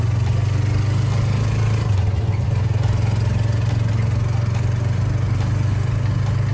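Small motorcycle engine running steadily, a loud low drone that holds one pitch throughout.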